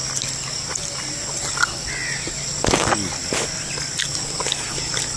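Insects droning steadily in two high tones, with a few short bird chirps. A sharp click about three seconds in is the loudest sound, and a second comes a little over a second later.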